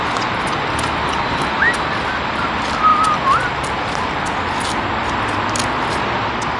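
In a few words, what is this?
city ambience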